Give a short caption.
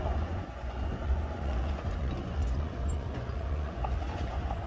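Komatsu mini bulldozer's diesel engine running steadily under load as it pushes sand, a deep, pulsing rumble.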